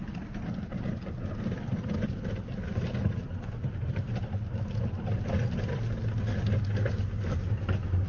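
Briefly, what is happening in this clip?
Outdoor city background: a steady low rumble of traffic.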